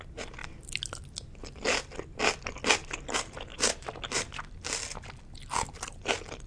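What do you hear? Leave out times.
Close-miked chewing of soy-sauce-marinated salmon sashimi.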